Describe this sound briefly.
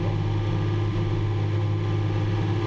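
Ford TW-25 tractor's six-cylinder turbo diesel engine running steadily, heard close beside the engine block.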